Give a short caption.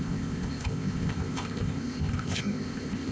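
Cabin noise of a car driving on a city street: a steady low rumble of engine and tyres.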